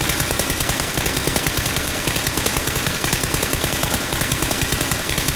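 Sustained automatic machine-gun fire: rapid, evenly spaced shots in one unbroken burst.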